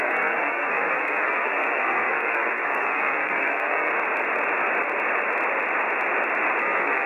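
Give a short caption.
Steady hiss of shortwave band noise from a WebSDR receiver tuned to 7150 kHz in the 40 m band.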